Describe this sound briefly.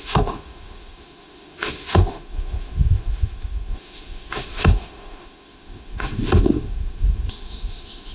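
Longbow shots at a target.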